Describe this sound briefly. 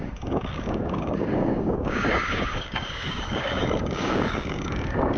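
Spinning reel being cranked hard in spurts, its gears whirring as line is wound in against a big fish pulling on the bent rod.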